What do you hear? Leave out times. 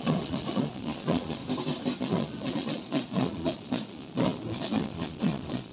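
Street noise of a marching crowd: a dense, irregular clatter of knocks over a steady hiss.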